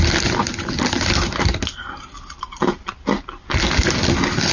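A person chewing a mouthful of crunchy Charles Chips snack chips, with spells of crunching broken by short pauses around two and three seconds in.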